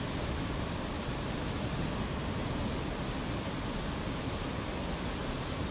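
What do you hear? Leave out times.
Water from a small dam release cascading down a gate face and splashing into the river below: a steady rush.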